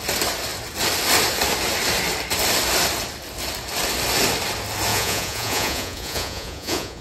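Clear plastic bag crinkling and rustling in uneven swells, with a few sharp clicks, as it is pulled off a statue.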